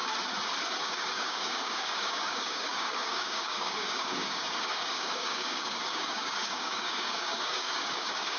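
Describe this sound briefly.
Waterfall pouring steadily down a rock face, an even rushing splash.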